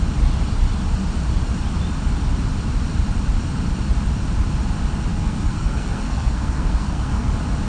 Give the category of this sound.
Soundscapes > Nature